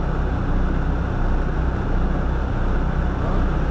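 Irisbus Citelis 18 articulated city bus standing at a stop with its engine idling steadily, heard from behind the bus.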